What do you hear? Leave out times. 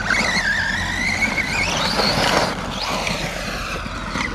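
Redcat Camo TT Pro RC trophy truck running on a 3S LiPo: its brushless electric motor whines, rising and falling in pitch again and again as it speeds up and slows over the dirt jumps. Sharp knocks come in between.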